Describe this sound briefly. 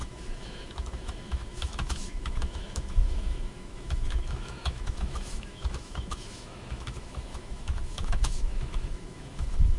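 Typing on a computer keyboard: quick runs of key clicks broken by short pauses.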